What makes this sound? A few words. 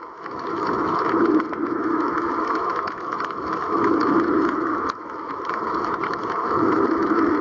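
underwater water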